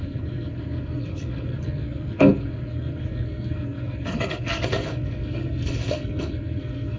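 Steel milk pitcher set down on a wooden tabletop: one sharp knock with a short metallic ring, about two seconds in. A few seconds later comes a stretch of scraping and rustling as a cardboard box is slid off the table, all over a steady low hum.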